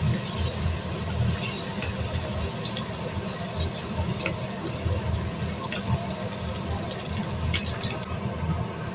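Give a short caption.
Bacon strips frying in a nonstick pan: a steady high sizzle with scattered small pops.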